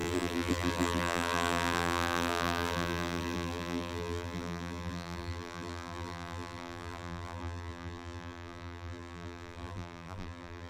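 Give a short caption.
Renfe Series 592 diesel multiple unit rolling away along the platform track as it enters the station.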